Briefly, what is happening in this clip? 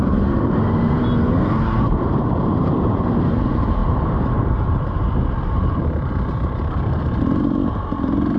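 KTM 300 two-stroke enduro bike engine under way on a dirt track, its revs climbing and dropping again and again as the rider works the throttle.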